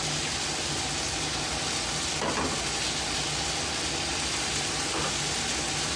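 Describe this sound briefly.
Steak frying in a pan, a steady sizzle, with a few light clicks and taps from a small bowl and squeeze tube being handled.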